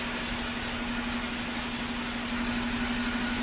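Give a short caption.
Large vertical band saw running steadily while resawing jackfruit-wood planks lengthwise.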